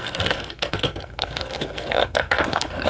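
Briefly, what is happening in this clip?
Clear plastic blister packaging crinkling and crackling as it is handled, in irregular bursts with small clicks.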